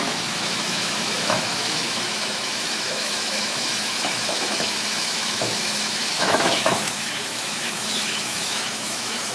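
Tomato pieces and butter sizzling in hot oil in a small frying pan, a steady hiss with a few light clicks and a louder burst about six and a half seconds in.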